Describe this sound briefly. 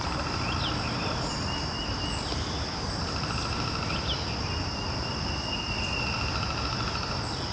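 Wetland ambience.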